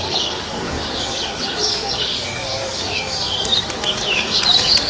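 Many small birds chirping at once, a steady chatter of quick rising and falling chirps, with faint distant voices underneath.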